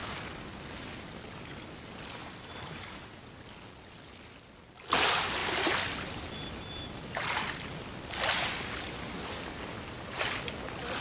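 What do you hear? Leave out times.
Small waves lapping at the lake's edge.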